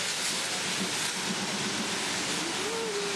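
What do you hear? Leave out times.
Hand-held correfoc fireworks (carretilles) burning with a steady, dense hiss as they spray showers of sparks.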